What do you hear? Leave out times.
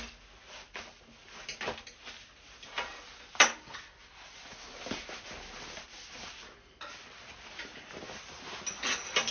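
Compact cordura shooting mat being unfolded and spread out on a steel table: fabric rustling and flapping, with a few sharp clicks and knocks from its straps and plastic side-release buckles.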